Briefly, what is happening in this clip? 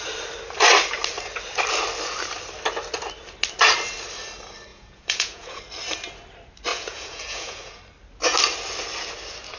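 Smouldering dry banana peels being turned over with a stick on an iron sheet.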